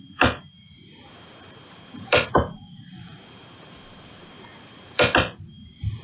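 Four pairs of sharp clicks, each pair two quick clicks, spaced a couple of seconds apart, over a faint steady high-pitched whine.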